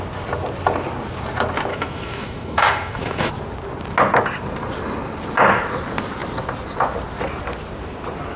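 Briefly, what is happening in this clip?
A few scattered light clicks and metal clinks from a ratchet with a T15 Torx bit backing out the taillight screws, and from the loose screws being handled.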